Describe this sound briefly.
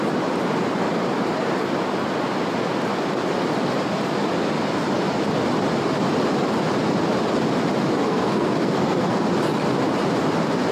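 Ocean surf breaking and washing up a sandy beach.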